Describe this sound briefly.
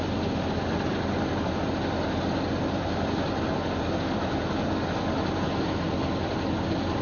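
Mung bean threshing machine running steadily under load: a constant low hum from the drive with a dense rattling, whooshing churn as plants are fed into the drum.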